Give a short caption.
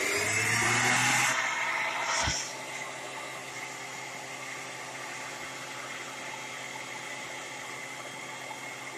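A 12-amp corded vacuum cleaner running off a solar generator's inverter.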